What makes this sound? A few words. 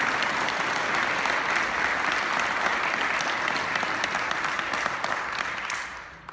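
audience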